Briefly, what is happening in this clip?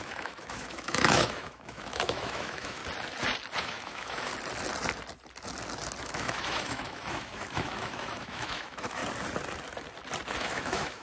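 Clear plastic bag and tissue paper crinkling and rustling as a wrapped handbag is pulled out and unwrapped.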